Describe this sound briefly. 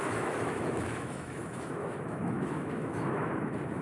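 Steady rushing noise of a YF-22 prototype jet fighter crashing onto the runway and skidding along it in flames, from a documentary soundtrack played through hall loudspeakers.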